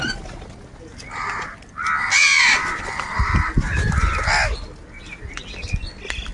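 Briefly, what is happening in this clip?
A flock of house crows cawing.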